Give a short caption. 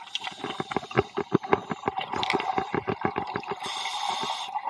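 Scuba regulator breathing heard underwater.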